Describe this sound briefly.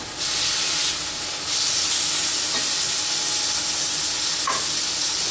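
Beef fillet and mushrooms sizzling and hissing in a frying pan as the red beer it was deglazed with reduces and its alcohol boils off.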